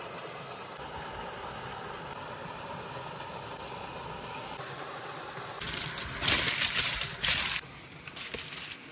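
Steady rush of a small stream and waterfall; about five seconds in come loud crinkling bursts of aluminium foil being pressed over a clay casserole dish, in two spells.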